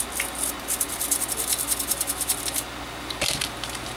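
Toothbrush bristles scrubbing rapidly over a cordless drill's trigger switch and control circuit board, about six quick strokes a second. The scrubbing stops a little under three seconds in, and a single louder knock follows.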